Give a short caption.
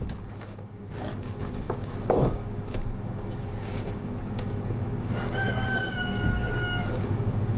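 Power drill running in bursts while driving screws into plywood bracing.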